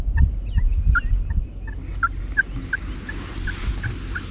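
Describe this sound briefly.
Turkey yelping.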